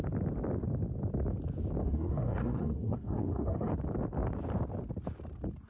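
Wind buffeting the microphone: a loud, steady, low rumble that drops away near the end.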